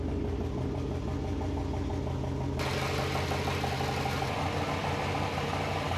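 Turbocharged pickup truck engine idling steadily on Holley fuel injection, running newly after a missing tach signal kept the injectors from firing, its timing tables still being set.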